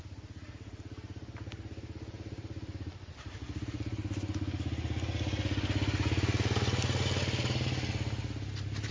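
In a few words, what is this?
engine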